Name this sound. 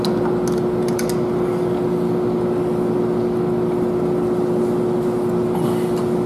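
workshop hum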